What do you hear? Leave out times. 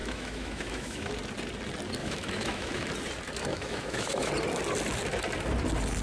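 Storm wind gusting and buffeting the microphone, with rain falling.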